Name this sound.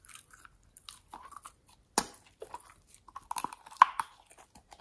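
slime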